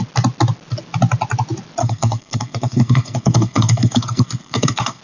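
Typing on a computer keyboard: a quick, uneven run of keystrokes entering a long passphrase, which stops about five seconds in.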